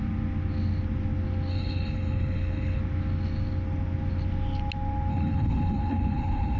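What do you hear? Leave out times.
Interior running noise of a moving GWR Class 800 train: a steady low rumble with faint steady whining tones.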